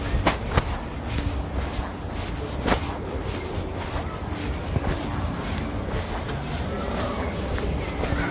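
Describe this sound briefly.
Footsteps of a person walking in sneakers on an asphalt path, with a few sharper knocks now and then and a steady low rumble on the phone's microphone.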